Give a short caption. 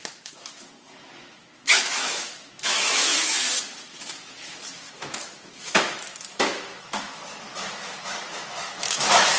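Plastic stretch film being pulled off the roll by hand and wrapped around a pallet load, giving a hissing noise.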